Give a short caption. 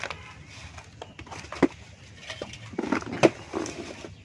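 Hands peeling and snapping apart the wet layers of a banana trunk: irregular crackling and tearing with several sharp snaps.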